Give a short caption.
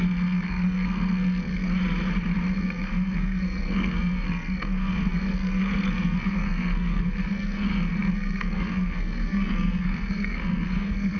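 Steady riding noise from a recumbent trike rolling on a concrete trail.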